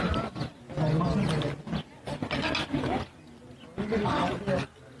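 Men's voices calling out and shouting in short bursts with brief gaps, low and roar-like at times.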